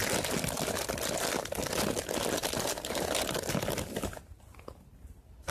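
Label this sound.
plastic packet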